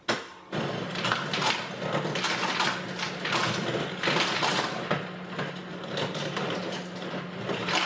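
Refrigerator door ice dispenser running: a motor hum with ice clattering down into a bowl, starting about half a second in and cutting off shortly before the end.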